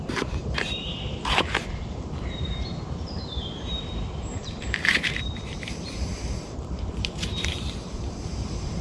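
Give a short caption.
Knife cutting a red vegetable on a wooden tree-stump chopping block: irregular sharp knocks of the blade striking the wood. Small birds chirp in the background.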